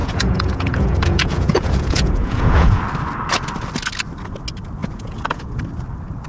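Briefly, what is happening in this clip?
Irregular clicks, taps and knocks of hands and tools working on a motorcycle.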